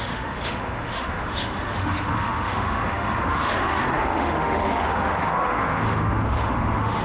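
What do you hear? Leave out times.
City street sound.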